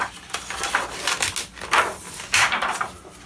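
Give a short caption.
Thin plastic diffuser and film sheets from an LCD monitor's backlight rustling and crackling as they are handled and peeled apart.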